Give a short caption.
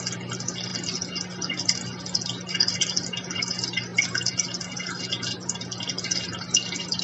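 Water falling and trickling into an aquarium, a constant spatter of small drips and splashes over a steady low hum.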